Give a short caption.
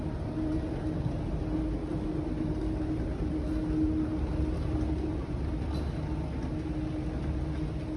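Steady low rumble and hum of vehicles.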